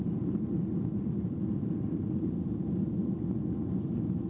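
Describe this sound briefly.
Steady jet-engine rumble inside the cabin of a Boeing 767-400ER as the airliner taxis, heard from a window seat behind the wing.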